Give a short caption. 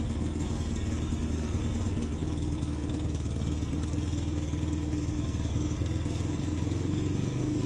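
2020 Vitacci Pentora 250 ATV engine warming up after its first start, freshly assembled.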